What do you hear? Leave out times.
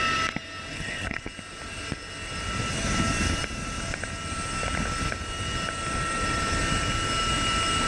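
Heavy transport helicopter's engines, rotor and transmission heard from inside the cabin: a steady drone with several high whining tones.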